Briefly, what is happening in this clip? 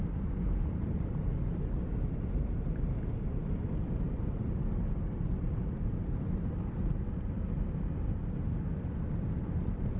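A few faint clicks of handling in a quiet room.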